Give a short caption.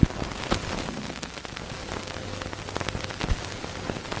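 Old-film crackle effect: a steady hiss scattered with irregular clicks and pops, like the surface noise of a worn film soundtrack or record.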